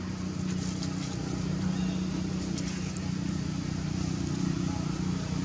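A steady low hum from a running motor, with a few faint clicks over it.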